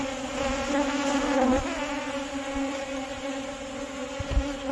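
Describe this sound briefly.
A swarm of Asian honeybees (Apis cerana indica) clustered in a cloth catching bag, buzzing in a steady hum whose pitch wavers slightly.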